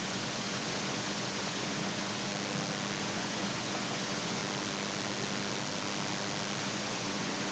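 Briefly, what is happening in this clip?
Steady hiss with a low, even hum underneath, unchanging throughout.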